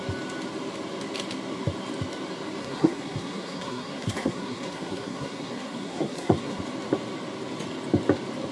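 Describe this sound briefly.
Steady indoor appliance hum with scattered light taps and knocks as bread dough is shaped and pressed on a silicone mat.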